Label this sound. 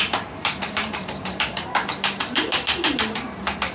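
adjusting instrument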